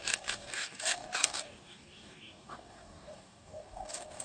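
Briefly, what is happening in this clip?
Climbing perch being scraped against the blade of a boti to strip its scales, heard as three bursts of quick rasping strokes. Birds call and chirp in the background.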